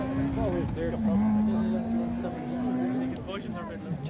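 Rally car engine running hard as the car drives away along the stage. Its note dips in pitch about a second in, holds steady again, then falls away near the end, with spectators' voices over it.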